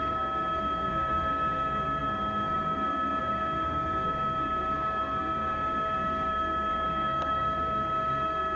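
A steady pitched tone with overtones, holding one pitch without change, over a faint low rumble.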